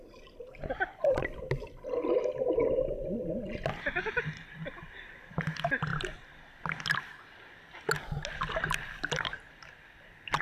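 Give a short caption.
Muffled underwater gurgling and sloshing heard through an action camera's waterproof case held below the surface of a river pool, broken by sharp knocks.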